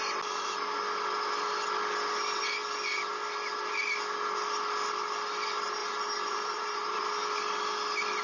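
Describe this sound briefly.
Band saw running steadily, its blade cutting through a pallet-wood board along a curved line.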